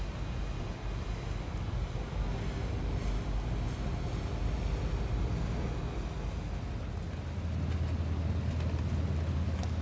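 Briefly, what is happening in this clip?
Engines of passing motor yachts running with a low rumble, under wind noise on the microphone and the wash of water.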